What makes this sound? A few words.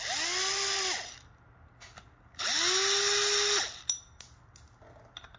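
impact wrench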